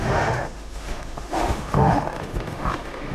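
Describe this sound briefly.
Cape buffalo calling.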